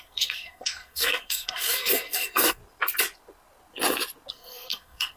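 Close-miked eating sounds: a rapid, irregular series of wet mouth smacks, slurps and chewing clicks as food taken with chopsticks is eaten.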